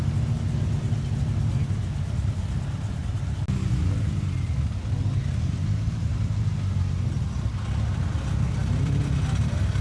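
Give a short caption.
Deep rumble of performance car engines rolling in slowly, with a few brief rises and falls in pitch as they are blipped.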